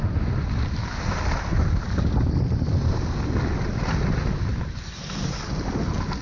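Wind rumbling and buffeting across a moving skier's camera microphone, with the steady hiss and scrape of skis sliding over packed snow.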